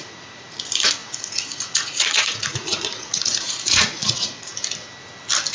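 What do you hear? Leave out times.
Plastic wrapping on a small cigar pack crinkling and crackling in bursts as fingers pick at it, trying to get the pack open.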